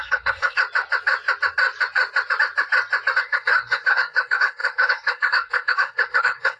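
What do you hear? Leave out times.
Male partridge calling.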